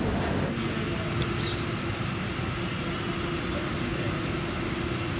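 Steady loud background noise with a constant low hum joining about half a second in.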